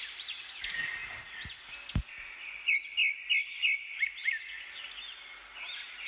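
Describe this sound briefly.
Small birds chirping, many short overlapping calls over a faint background hiss.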